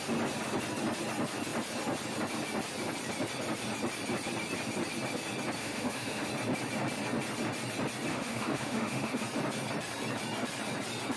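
Kailaya vathiyam percussion ensemble playing loud: many barrel drums beaten with sticks and large brass hand cymbals clashing together in a fast, steady, driving rhythm.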